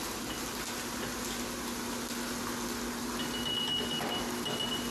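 Chicken breasts sizzling steadily in an electric combination grill–panini press, under a low steady hum. A light clink of a spoon against a glass jar about four seconds in.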